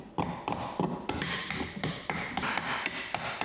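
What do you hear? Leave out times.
Wood chisel being struck and driven through a 2x4 in rapid, irregular knocks with scraping between them, clearing out the waste between saw kerfs to flatten a half lap joint.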